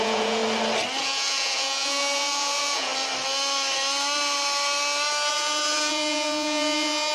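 Hand-held immersion blender running in a tall plastic beaker, blending egg, oil, lemon juice and salt into mayonnaise: a loud, steady motor whine whose pitch steps up a little about a second in.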